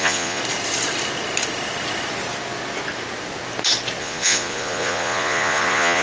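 Two sharp clicks of the control button on a JACESS neck twin fan, about two-thirds of a second apart. The twin fan motors then spin up with a rising whine that settles into a steady hum.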